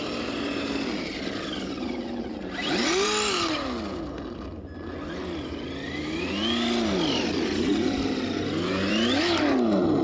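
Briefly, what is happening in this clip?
Simulated V8 engine with turbo sound from an add-on sound speaker on a Traxxas Mustang 4Tec 2.0 RC car, revving up and down again and again as the car drives.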